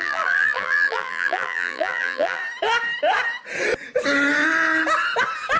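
A person laughing hard in a long run of short 'ha' bursts, about three a second, with a longer held sound a little past the middle.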